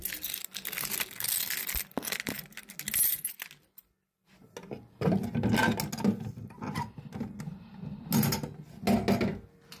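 Clear plastic protective cover over a fire alarm pull station being handled and lifted, rattling and clacking, with two sharp clacks near the end as the pull station is pulled to set off the fire alarm. Rustling handling noise comes first, then a brief near-quiet pause about four seconds in.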